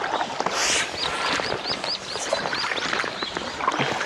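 Oars of an inflatable rowing boat dipping and splashing in the water, with small knocks and clicks of the oars working in their oarlocks. In the middle a bird calls a quick run of about eight high chirps.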